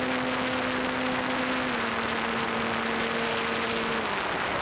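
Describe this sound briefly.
Electric motor and propeller of a ParkZone T-28 Trojan model plane, heard from a nose-mounted camera.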